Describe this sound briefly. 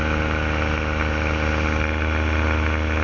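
Renegade paramotor engine and propeller running at a steady cruise throttle in flight: a constant, unchanging drone.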